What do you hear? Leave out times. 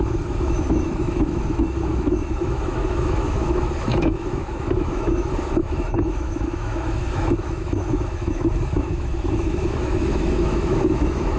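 Mountain bike ridden over a rocky dirt trail, picked up by a camera mounted on the bike under the saddle: a continuous buzzing drone with the rough rumble and rattle of the tyre and frame over the ground.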